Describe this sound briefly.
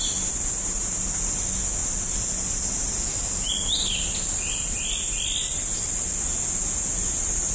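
A steady, high-pitched insect drone of crickets or cicadas.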